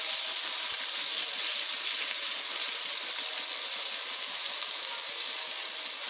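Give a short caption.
Sliced onions sizzling steadily in hot oil in a non-stick kadhai as they are stirred with a spoon, being sautéed until they turn reddish-brown.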